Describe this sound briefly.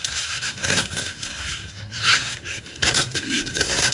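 Scissors cutting through a sheet of EVA foam, trimming the excess flush with the edge of a round foam cake base: a run of short, sharp snips one after another.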